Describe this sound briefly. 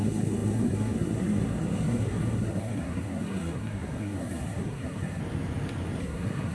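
A car's engine and road noise heard from inside the cabin.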